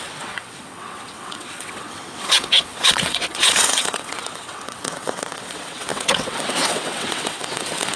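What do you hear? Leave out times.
A knife scraped hard down a ferrocerium rod in two quick runs of sharp rasping strokes, showering sparks onto a pile of fine wood shavings, which catch alight. A faint soft hiss follows.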